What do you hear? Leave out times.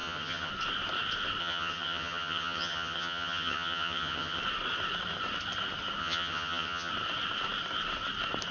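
A dense, steady chorus of many frogs calling together after rain, in a lower and a higher pitch band. A few sharp clicks are scattered through it.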